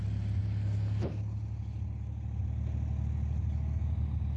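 A steady low engine-like drone, with one brief sharp sound just before one and a half seconds in.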